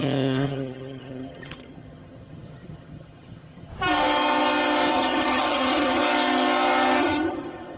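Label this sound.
ship horn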